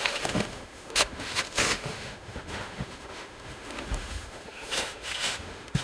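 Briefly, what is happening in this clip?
Digging through privy fill of ash, rubble and broken glass.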